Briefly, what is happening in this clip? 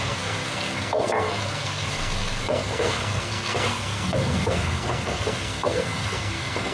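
Manchurian sauce with onions and capsicum sizzling and bubbling in a pan while a wooden spatula stirs it, with scattered knocks of the spatula against the pan.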